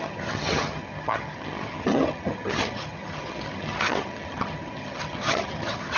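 Unpacking noises: a metal network switch handled in its cardboard box and its white foam end caps pulled off, giving scattered short rustles and knocks, the loudest about one and a half seconds in.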